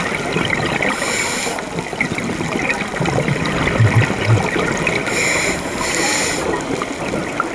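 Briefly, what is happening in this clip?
Underwater sound of a scuba diver breathing through a regulator.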